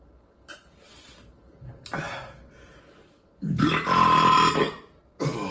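A man belching loudly for over a second, about three and a half seconds in, right after downing a glass of beer.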